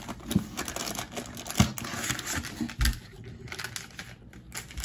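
Plastic snack wrappers crinkling and rustling as a hand rummages through them in a cardboard box, with a few dull thumps along the way.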